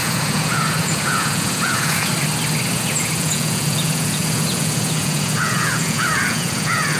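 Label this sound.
animal call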